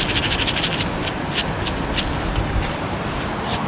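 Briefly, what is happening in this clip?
Table knife scraping a spread onto a slice of bread.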